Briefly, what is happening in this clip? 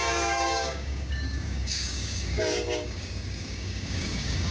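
Diesel freight locomotive's multi-chime air horn sounding for a grade crossing.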